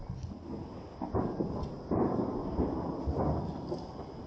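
Distant fireworks going off: a series of deep bangs, about four of them, with short rumbling tails. The loudest comes a little past two seconds in.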